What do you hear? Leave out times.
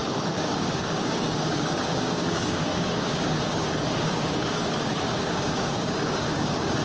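Roll-fed paper printing press running, a loud, steady mechanical noise as the printed paper web feeds over its rollers.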